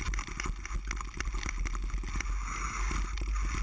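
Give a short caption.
Mountain bike riding a rough dirt trail, heard from an on-board camera: a heavy, steady rumble of wind and ground vibration on the microphone, with frequent small knocks and rattles as the bike runs over rocks and roots.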